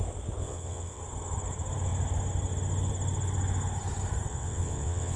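Insects, crickets by the sound, trilling steadily in a high pitch, with a low steady hum underneath.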